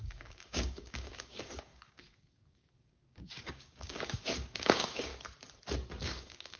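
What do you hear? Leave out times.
Pink clay-and-glitter slime being stretched, pressed and kneaded by hand, giving dense runs of crackling clicks.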